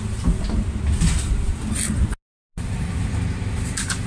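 Steady low rumble of a regional train, heard from inside the passenger carriage. It is briefly cut off about halfway through, and a sharp click or paper tap follows near the end.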